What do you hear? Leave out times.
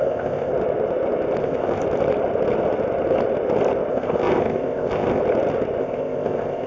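Aprilia SportCity scooter running at a steady road speed, its engine drone mixed with road noise as picked up by a dashcam.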